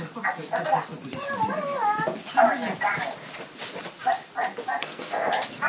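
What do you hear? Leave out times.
Playing dogs, a bull terrier puppy among them, making many short, wavering whining vocal sounds, with scattered light clicks and knocks.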